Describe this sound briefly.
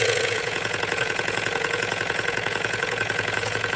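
Bing 9635/1 antique toy hot air engine, with a cast-iron machine part, running steadily.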